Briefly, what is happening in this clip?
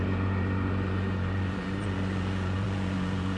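40 hp two-stroke outboard motor on a Progress motorboat under way through waves.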